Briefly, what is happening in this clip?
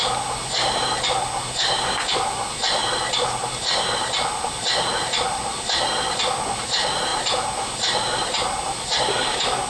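Small model horizontal steam engine running slowly.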